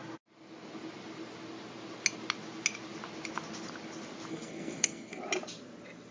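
Metal spoon stirring wet paper pulp in a glass jar, clinking sharply against the glass several times.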